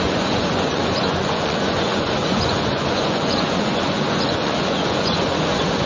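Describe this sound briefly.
Waterfall pouring steadily onto rock, a loud, even rush of falling water.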